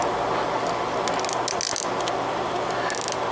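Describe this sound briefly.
Nylon cable tie being pulled through its ratchet head in several short spurts of clicking.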